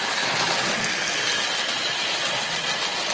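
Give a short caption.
Older Hornby tender-driven OO gauge model locomotive, an early B17, running with a train of coaches: a steady motor hum and whine with wheels rumbling on the track.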